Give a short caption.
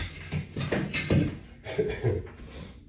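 Scattered clicks and knocks of latch-bar exercise equipment and its resistance-band attachments being handled and hung on a wall rack.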